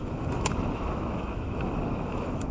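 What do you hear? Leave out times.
Canyon Strive enduro mountain bike on Onza tyres setting off and rolling down a gravel trail.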